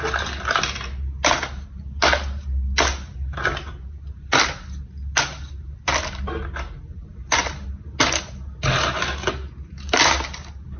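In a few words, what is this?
plastic moulds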